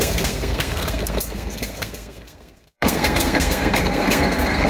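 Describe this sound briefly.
Antique hit-and-miss gas engine running with a quick, steady mechanical beat.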